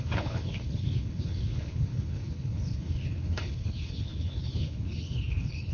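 A small bird calling a series of short falling chirps, about two a second, ending in a brief warble, over a steady low outdoor rumble. A single sharp tick sounds midway.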